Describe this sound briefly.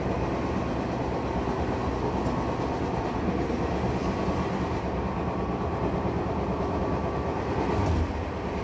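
Tobu 10000 series electric train running at a steady speed, heard on board: a continuous rumble of wheels on rails with a faint steady motor hum.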